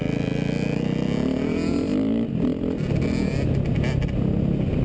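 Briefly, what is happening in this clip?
Dirt bike engine running at speed around a motocross track, revving up and down continuously through the corners, heard close from the rider's helmet.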